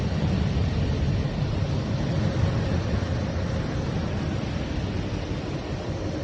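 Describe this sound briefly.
The 'sound of Neptune' from NASA's Voyager spacecraft: the probe's electromagnetic recordings turned into audio, heard as a loud, steady, deep rumbling hiss.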